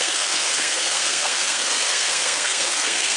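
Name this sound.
hiss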